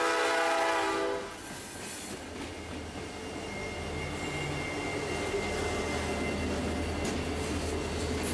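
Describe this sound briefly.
Norfolk Southern EMD SD40-2 diesel locomotives, with their 16-cylinder two-stroke engines, passing slowly.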